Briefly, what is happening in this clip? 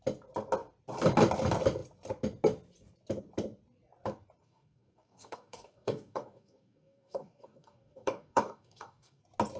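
Plastic sport stacking cups being rapidly stacked and unstacked on a table: quick clattering clicks and knocks as the cups slide together and tap down, coming in several fast bursts separated by short pauses.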